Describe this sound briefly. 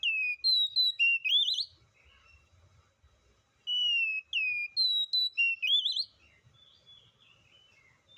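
Oriental magpie-robin singing: the same phrase of clear whistled notes.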